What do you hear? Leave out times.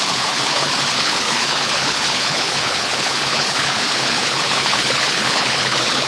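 Flowing creek water, a steady rushing hiss that grows slightly louder as it goes on.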